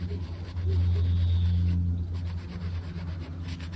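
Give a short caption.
Rapid rubbing strokes on the metal blade of a pair of loppers as it is scrubbed clean, over a low steady hum. A few short faint bird chirps come through.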